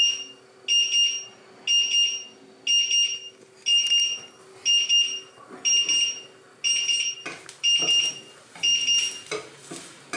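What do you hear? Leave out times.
A glass-top hob's touch controls beeping.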